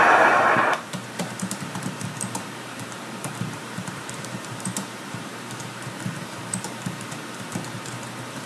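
A loud steady noise that cuts off abruptly about half a second in, followed by fingers typing on a laptop keyboard: faint, irregular key clicks.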